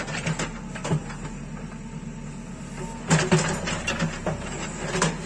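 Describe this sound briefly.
JCB 3CX backhoe loader's diesel engine running steadily while the steel bucket digs into soil and stony rubble, with irregular clanks and scrapes of the bucket against rock in several bursts.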